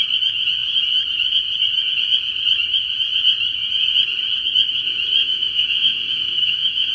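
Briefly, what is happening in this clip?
A dense chorus of spring peepers: a steady, unbroken mass of high-pitched overlapping peeps. Other tree frogs call more faintly and lower beneath them.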